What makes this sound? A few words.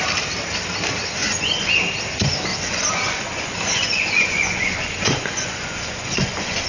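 digging bar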